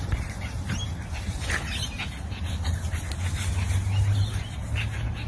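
A pug making short, irregular sounds while it plays with a hen, over a steady low hum.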